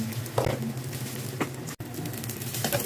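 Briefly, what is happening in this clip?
Cooked rice and fried garlic sizzling in hot oil in a nonstick pan, with a few light knocks of a spatula against the pan.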